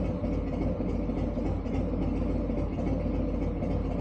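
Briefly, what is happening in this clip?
Engine idling steadily.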